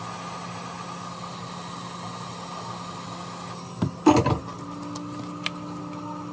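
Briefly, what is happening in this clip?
Hot air rework gun blowing steadily, a fan hiss over a constant low hum, heating the phone's back glass to soften its adhesive.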